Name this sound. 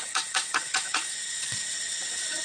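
knife on bamboo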